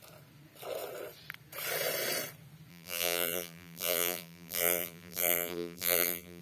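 Hand-milking: milk squirting in short hissing spurts into a galvanised bucket of frothy milk, about eight squirts at a steady pace, one with each squeeze of the teat.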